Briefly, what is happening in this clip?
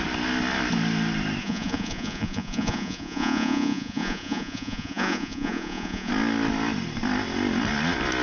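Motocross dirt bike engine under hard riding, revving up and falling back again and again as the throttle is opened and closed through the corners and straights. Occasional sharp clicks and knocks sound over the engine.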